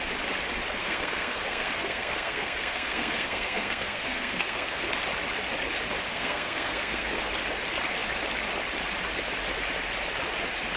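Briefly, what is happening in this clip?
Rain falling steadily on the open water of a flooded lake, an even, unbroken hiss.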